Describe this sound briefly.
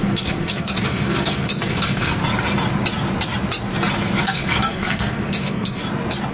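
Minced garlic sizzling in hot oil in a stainless steel wok, while a metal spatula stirs it, scraping and clicking sharply and irregularly against the wok.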